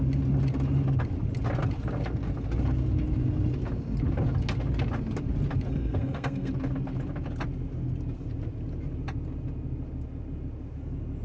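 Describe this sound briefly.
Old Jeep's engine running at low speed over rough off-road ground, heard from inside the cab, with scattered knocks and rattles of the body as it crosses bumps and brush. The engine is at its loudest early on.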